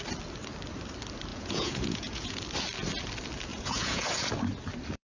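Footsteps crunching and squeaking through packed snow, in several crunchy bursts, with the loudest stretch about three and a half seconds in; the sound cuts off abruptly near the end.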